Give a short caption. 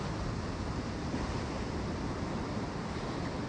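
Ocean surf breaking and washing up a sandy beach.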